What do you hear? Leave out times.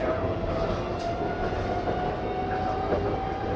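Kaohsiung light-rail tram (CAF Urbos 3) under way, heard from inside.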